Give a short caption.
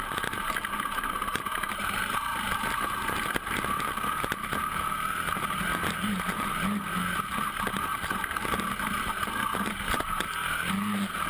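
Dirt bike engine running steadily under throttle on a rough trail, picked up by a camera on the bike, with many small knocks and rattles over the rocks. The engine note swells briefly a few times.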